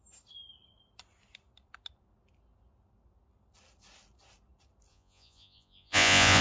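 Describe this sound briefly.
Electric hand mixer's beaters whisking egg yolks in a glass bowl, a steady motor whine over the whirr.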